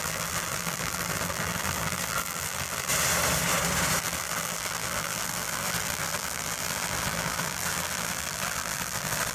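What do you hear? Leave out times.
Yanmar HS 2000 sugarcane harvester running steadily at work: a continuous heavy engine drone with a broad rushing mechanical noise over it.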